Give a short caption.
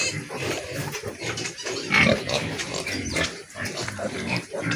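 Pigs and piglets calling.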